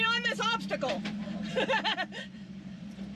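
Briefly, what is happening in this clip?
Jeep engine running at low revs with a steady drone as it crawls slowly through a rock slot.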